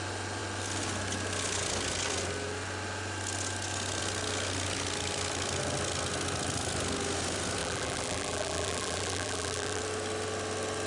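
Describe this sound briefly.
Walk-behind stump grinder's engine running steadily while its cutter wheel grinds into an oak stump, throwing out wood chips: a loud, continuous engine drone under the grinding of the teeth in the wood, swelling and easing a little as the wheel sweeps across the stump.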